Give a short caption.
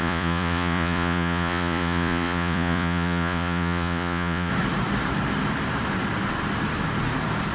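V/Line diesel passenger train idling at the platform: a steady engine rumble with a low hum.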